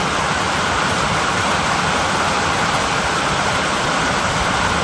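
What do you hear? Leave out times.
Steady rain falling during a storm, an even unbroken hiss.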